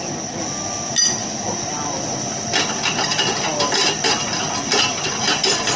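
Metal serving utensils clinking and scraping in a copper flambé pan as crêpes are worked tableside: one sharp ringing clink about half a second in, then a run of irregular light taps and scrapes from about two and a half seconds in.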